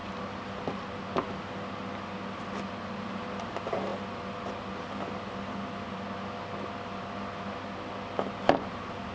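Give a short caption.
Ridgid cordless drill spinning a hole saw through the bus's metal roof, a steady cutting whine with a high, wavering screech from the teeth.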